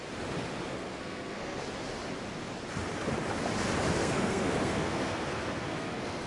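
Ocean surf: waves breaking and washing up a sandy beach as a steady rush, swelling about three seconds in and easing off again.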